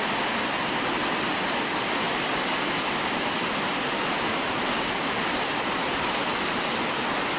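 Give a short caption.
Whitewater rapids rushing over boulders: a steady, unbroken churning of fast river water.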